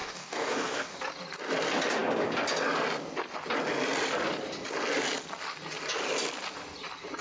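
Large metal yard gate rattling and scraping as it is worked open, in uneven patches.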